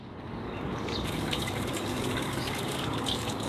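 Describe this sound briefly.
Two sharp knocks.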